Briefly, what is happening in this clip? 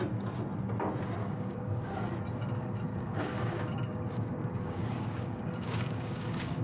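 Metal pizza peel scraping and sliding across the floor of a pellet-grill pizza oven as a calzone is lifted out.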